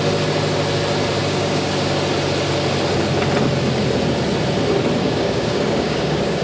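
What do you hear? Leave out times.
Grumman AA-1B Yankee's four-cylinder Lycoming O-235 engine and propeller running steadily at landing power, heard from inside the cockpit with airflow noise, as the plane lands and rolls out on the runway.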